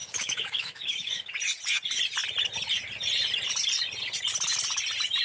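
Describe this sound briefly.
A large flock of budgerigars chattering without a break, a dense mass of many overlapping high chirps and squawks.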